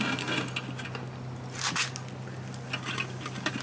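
Hands rustling and scraping apple wood chunks and a wire grate down in a Big Green Egg's ceramic firebox, with light clicks and one sharper clatter about two seconds in. A steady low hum runs underneath.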